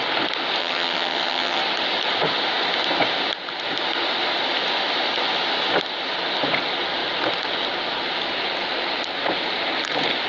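Steady hiss of falling rain, with scattered sharp ticks of drops striking a nearby hard surface.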